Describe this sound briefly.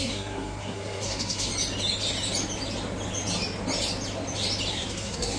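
Small birds chirping and twittering almost continuously, with short pauses, over a steady low hum.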